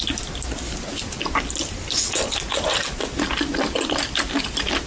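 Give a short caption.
Close eating sounds of a person chewing mushrooms in a spicy sauce, with wet crunching, squishing and smacking.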